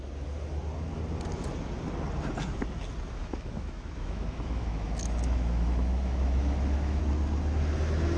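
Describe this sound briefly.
Steady low rumble of a Volkswagen police van driving at speed, engine and tyre noise.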